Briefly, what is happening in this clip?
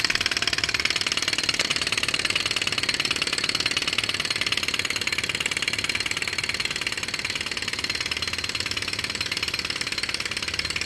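Small two-cylinder thermal-lag Stirling engine running fast, a continuous rapid mechanical clatter from its pistons, crankshafts and flywheel as it belt-drives a small generator.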